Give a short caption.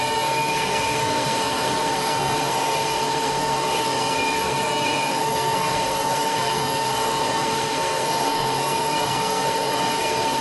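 Light aircraft's engine and propeller heard from inside the cockpit, running loud and steady with a constant whine over a rushing noise as the plane rolls along the runway.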